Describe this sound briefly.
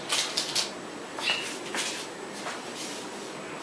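Light clicks and taps of small objects being handled, over a faint steady hiss.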